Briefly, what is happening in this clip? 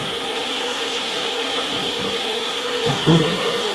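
Low, steady electrical hum of workshop machinery.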